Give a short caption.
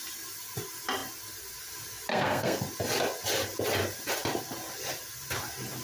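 A wooden spoon knocking and scraping as tomato and pepper paste is scooped from a jar and a plastic tub into an aluminium pressure-cooker pot, in a series of short taps and clicks.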